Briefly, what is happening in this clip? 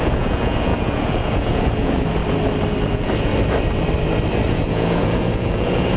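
Suzuki SV650's V-twin engine at racing speed, its note climbing under acceleration and dropping away several times as the rider shifts and brakes for corners, over steady wind rush.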